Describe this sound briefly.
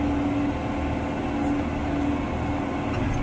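Off-road dump truck's diesel engine running steadily as the loaded truck drives, heard from inside the cab with a low hum and cab noise.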